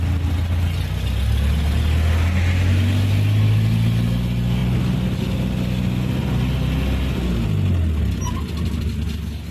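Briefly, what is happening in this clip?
Engine of a loaded light truck heard from inside the cab, droning low while it drives.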